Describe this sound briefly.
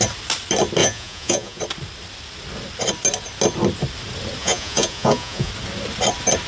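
A 5/16 wrench turning a thread tap in a galvanized steel bracket, clicking and clinking metal on metal in short strokes. The clicks are sharp and irregular, in clusters.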